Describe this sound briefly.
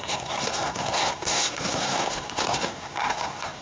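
Paper strips being handled and cut with scissors: scattered short snips and crinkles.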